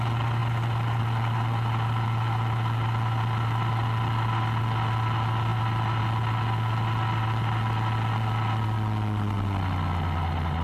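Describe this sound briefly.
Suzuki Bandit 1200's inline-four engine under way at steady revs.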